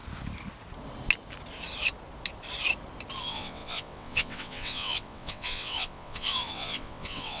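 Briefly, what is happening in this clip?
A hand-forged steel hook knife being sharpened by hand with a file and hone.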